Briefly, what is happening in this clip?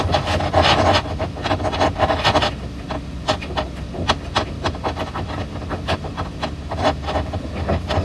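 Stainless steel wire rope of a roller-furling headstay being worked through the long aluminium furler extrusion on a wooden bench.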